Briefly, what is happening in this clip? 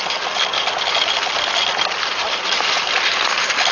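A small wheeled rover's spoked wheels crunching and pattering over dry lakebed crust, with a faint high whine that comes and goes. It grows louder as the robot nears.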